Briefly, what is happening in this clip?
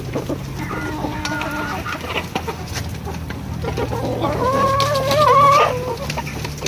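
Backyard chickens calling.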